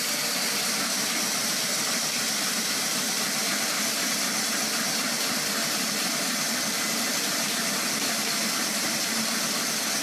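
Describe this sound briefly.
Battery-powered 12-volt electric motor driving a homemade ornithopter's wooden flapping wings: a steady whirring, hissing run.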